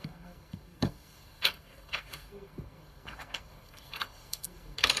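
Small clicks and taps from handling a keypad's rubber key seal and metal front plate, scattered, the sharpest about a half and one seconds in, then a quick burst of rapid clicks near the end.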